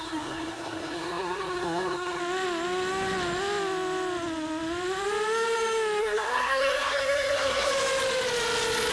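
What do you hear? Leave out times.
Quadcopter's DYS 2204 1960 KV brushless motors spinning 5045 bullnose propellers on a 4S battery: a loud buzzing whine whose pitch rises and falls with the throttle.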